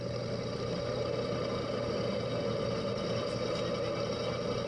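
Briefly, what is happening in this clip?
Drill press running with a Black & Decker twist bit cutting into thick steel square tubing: a steady motor hum with a steady high-pitched tone from the cutting above it, growing slightly louder.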